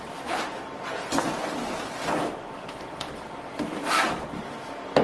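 Cardboard shipping box and bubble wrap being handled as a wrapped wooden sign is slid into the box: a series of short rubbing, sliding swishes, the loudest about four seconds in, and a knock near the end.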